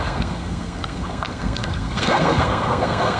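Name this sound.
kayak paddle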